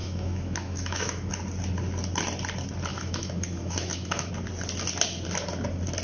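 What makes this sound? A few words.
paper packaging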